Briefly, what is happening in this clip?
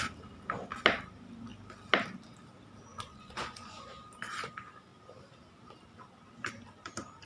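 Eating rice by hand: scattered sharp clicks and scrapes of fingers against the plate while mixing and scooping oily soy-sauce rice, with chewing and mouth sounds in between.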